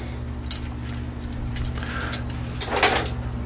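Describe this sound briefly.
Scattered light clicks and scrapes of metal tools and charcoal briquettes against a cast-iron camp cooker.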